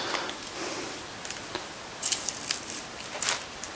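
Scissor-style PEX cutter working on a PEX pipe, giving a few faint scattered clicks and crunches.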